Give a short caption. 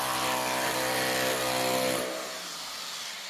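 Corded electric rotary hammer with a chisel bit chiselling out a cracked floor tile and its thinset.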